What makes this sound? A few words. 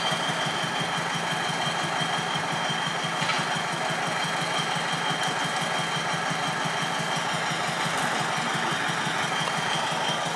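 diesel locomotive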